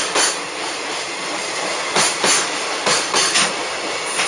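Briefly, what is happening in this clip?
Freight train of container flatcars rolling past, the wheelsets clacking over rail joints in quick groups over a steady rumble.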